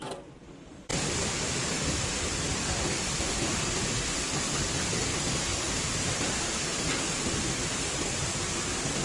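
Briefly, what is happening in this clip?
A few clicks and a short high squeak as wheat is raked over a metal intake grate.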